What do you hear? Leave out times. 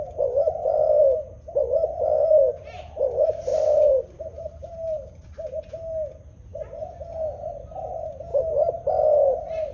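Spotted dove cooing over and over.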